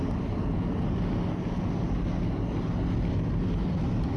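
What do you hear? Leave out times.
Inside a moving bus on an expressway: steady engine drone and tyre and road noise, heard through the window glass that the phone is pressed against.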